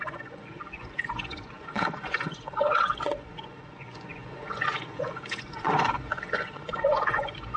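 Hands scooping in a water-filled hole in wet sand: irregular splashes and squelches, the loudest about one and a half seconds in and again about five and a half seconds in.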